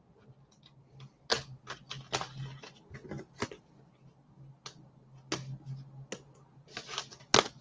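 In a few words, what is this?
desk handling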